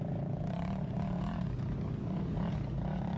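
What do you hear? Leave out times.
A vehicle engine running steadily.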